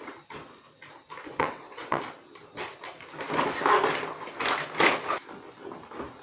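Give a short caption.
Plastic toy packaging being handled as action figures are pressed back into their box tray.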